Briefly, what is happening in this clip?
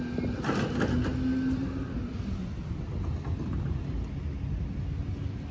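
Diesel engine of a Volvo FE rear-loader garbage truck running, with passing road traffic.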